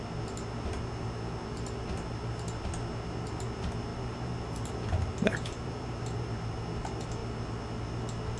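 Light computer keyboard typing and mouse clicks, scattered and irregular, over a steady low hum, with one slightly louder brief sound about five seconds in.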